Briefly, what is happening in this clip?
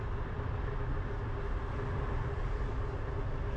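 Steady wind rush and road rumble on the microphone of a bike-mounted GoPro while riding along a city street, with a faint steady hum underneath.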